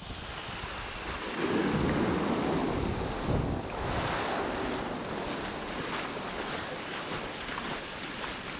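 Small surf waves breaking and washing in the shallows, with wind buffeting the microphone; louder from about one and a half to three and a half seconds in.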